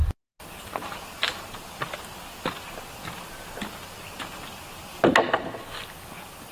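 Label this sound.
hammer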